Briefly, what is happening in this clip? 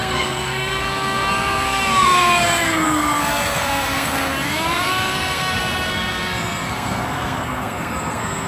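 The brushless 2204 motor and 6x3 propeller of a SonicModell AR Wing flying wing, whining in flight. Its pitch wanders slowly up and down.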